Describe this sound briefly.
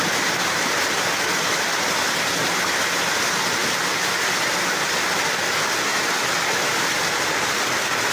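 Steady rushing noise of a cruise boat under way, with water and air streaming past the hull.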